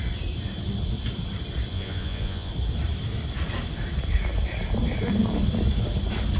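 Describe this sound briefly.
Steady insect chorus, an even high-pitched buzz.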